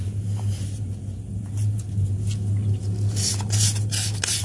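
A steady low hum, and from about three seconds in, four or five quick strokes of sandpaper rubbed by hand over a carved hollow in a mulberry wood board.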